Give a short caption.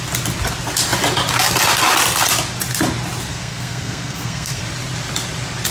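Foil trading-card packs (2019/20 Upper Deck Series 1) being handled, lifted out of their box and set down, with light crinkling and soft taps.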